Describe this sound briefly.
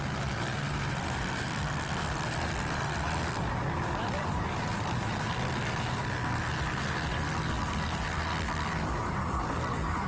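Several motocross dirt bike engines revving up and down as the bikes race around a dirt grasstrack circuit, their pitch repeatedly climbing and falling.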